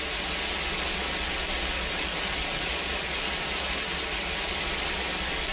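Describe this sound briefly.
Steady, even rain-like hiss with no breaks: the masking noise bed of a subliminal track, under which affirmations are layered.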